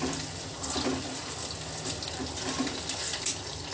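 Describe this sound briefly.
Coated chicken pieces deep-frying in hot oil in an iron kadhai, sizzling steadily, with a slotted metal spoon clinking against the pan as the pieces are turned.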